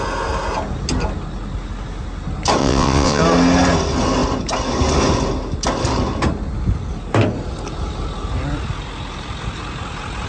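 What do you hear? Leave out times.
Venturo crane on a Ford F550 service truck running as its boom is worked.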